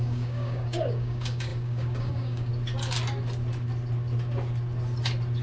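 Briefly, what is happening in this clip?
Scattered light metallic clicks and scrapes of hands working the metal rear expansion-slot bracket and screws of a desktop computer case, over a steady low hum.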